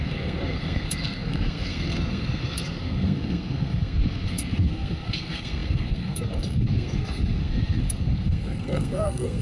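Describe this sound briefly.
Low steady rumble with faint voices of people talking, and a few light clicks.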